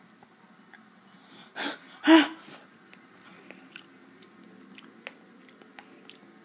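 A person chewing a mouthful of blackberries close to the microphone, with faint wet mouth clicks scattered throughout. About one and a half seconds in comes a sharp breath, then a short voiced grunt, the loudest sound.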